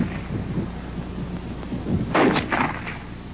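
M2 carbine firing single semi-automatic shots, one per trigger pull: one shot right at the start and another about two seconds in, each with a short echo. A steady low hum runs underneath.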